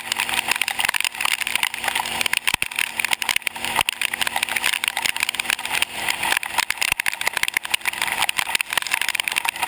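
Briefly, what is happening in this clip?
Kawasaki KFX700 ATV's V-twin engine running at a steady cruise on pavement, heard through a GoPro's waterproof housing under a constant fluttering hiss of wind and tyres on the wet road.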